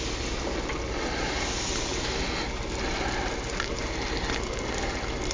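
Pot of chicken broth at a rolling boil, bubbling faintly and steadily, with a couple of faint plops as rolled dumplings are dropped in.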